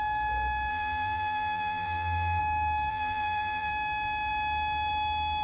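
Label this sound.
siren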